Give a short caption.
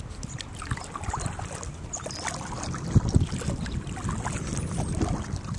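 Kayak on a river: water lapping and splashing around the hull and paddle.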